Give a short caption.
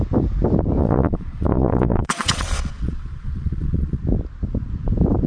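Wind buffeting an action camera's microphone outdoors: a dense low rumble that gusts up and down, with a few short, harsher blasts.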